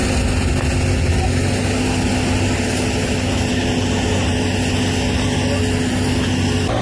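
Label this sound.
hum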